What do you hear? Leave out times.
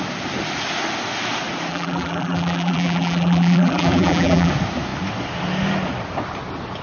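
Ford Super Duty pickup revving as it drives through a muddy puddle, water splashing and spraying off the tyres.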